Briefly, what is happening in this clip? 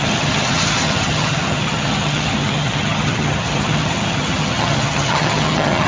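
Heavy rain falling steadily in a dense, even hiss.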